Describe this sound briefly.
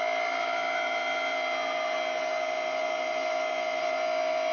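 Electric hydraulic pump of an RC Volvo EC480D excavator giving a steady whine while the arm swings and lowers a grab-held block. It is loud because the model has not yet been fitted with the newer silent pump.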